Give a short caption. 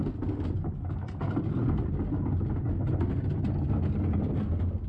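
Pickup truck engine idling close by, a steady low hum, with scattered knocks and scrapes from plastic garbage cans being handled.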